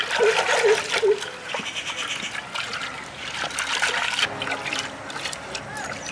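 Water sloshing and splashing in a clay pot as a hand swirls and rubs through it, in quick irregular splashes.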